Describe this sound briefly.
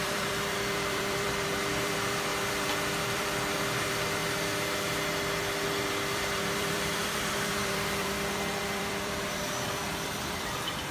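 Woodmaster WM-D200CNC-FR double-end CNC oval tenoning machine running as its cutter heads machine tenons on wooden parts.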